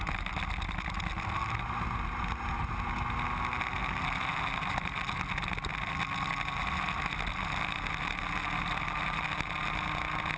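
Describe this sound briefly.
Racing go-kart engine running hard through a lap, its pitch climbing and dropping again and again as it accelerates out of corners and lifts into them.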